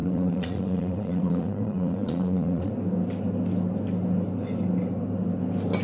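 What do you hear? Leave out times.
Someone eating with a metal spoon: a few faint spoon clicks and soft chewing over a steady low hum.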